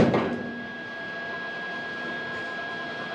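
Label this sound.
truck axle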